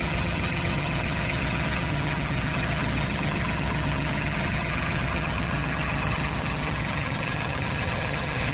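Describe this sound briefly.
Yanmar Ke-4 compact tractor's diesel engine idling steadily, heard close up in the open engine bay.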